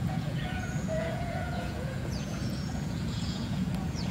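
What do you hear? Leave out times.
Birds chirping faintly in short, scattered calls and quick gliding whistles, over a steady low outdoor hum.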